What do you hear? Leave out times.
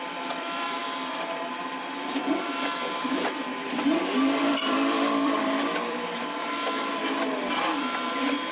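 Steady mechanical hum with scattered clicks.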